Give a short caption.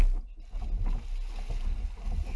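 Jet ski riding over choppy water.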